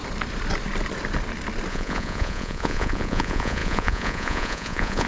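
Electric mountain bike riding over a rough, wet trail: a continuous low rumble of tyres and wind with irregular rattles and knocks from the chain, suspension and frame.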